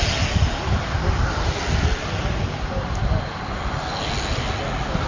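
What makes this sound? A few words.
bicycle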